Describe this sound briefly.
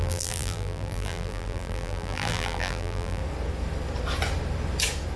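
Cooked lobster being picked apart by hand and eaten: a scattered series of short, wet squishes and crackling snaps of shell and meat, with chewing, over a steady low hum.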